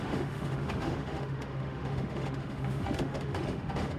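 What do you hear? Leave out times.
Car cabin noise while driving: a steady engine drone and road rumble with a harsh crackle over it.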